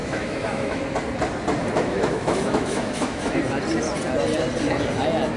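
Crowd babble in a busy market hall: many voices overlapping into a steady murmur, with scattered short clicks and clatter from about halfway through.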